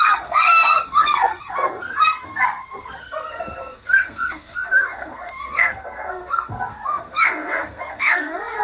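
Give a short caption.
18-day-old puppies whimpering and yelping in a nearly continuous run of short, high cries that rise and fall in pitch.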